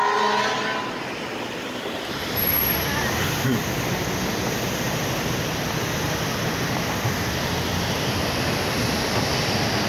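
A short air-horn blast, about a second long, sounds near the start. Then comes the steady noise of a fire engine's engine and street traffic as it drives away.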